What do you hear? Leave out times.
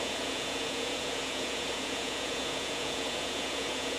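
Countertop blender motor running, puréeing a thick mix of split peas, water and seasonings. It spins up within a moment with a quick rising whine, holds a steady high whine.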